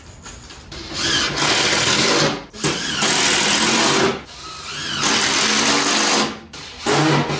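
Cordless drill driving 1 5/8-inch screws into a 3/8-inch plywood sheet, four screws in a row, each run lasting about a second and a half with a short pause between.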